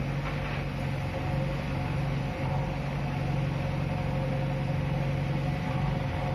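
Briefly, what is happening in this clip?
Diesel engines of a JCB backhoe loader and a Tata tipper lorry running steadily with a constant drone while the backhoe arm works, digging crushed stone to load the lorry.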